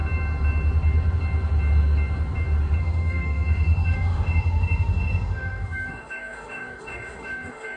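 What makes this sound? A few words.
diesel locomotive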